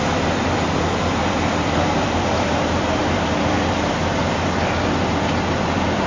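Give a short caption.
Steady rushing noise of a car ferry under way, heard from its open stern deck: the ship's engine rumble mixed with the wash of its wake.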